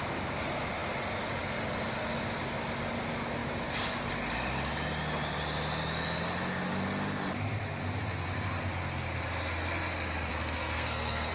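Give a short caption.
Avia trial truck's engine running at low revs as it crawls over rough ground.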